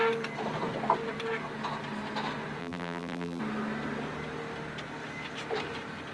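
Komatsu 895 forwarder's diesel engine and crane hydraulics humming steadily, heard from inside the cab, with a few knocks and clatters as the grapple handles logs.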